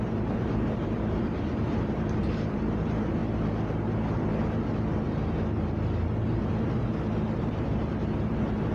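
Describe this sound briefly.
Oxy-acetylene torch flame hissing steadily while brazing a copper tube, over a steady low hum.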